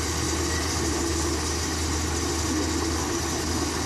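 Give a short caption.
Dump truck's engine idling under load while crushed rock pours off its tipped bed and slides down a concrete embankment in a steady rushing clatter.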